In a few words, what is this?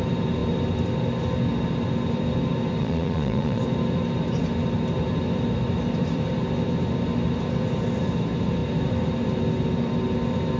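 jet engine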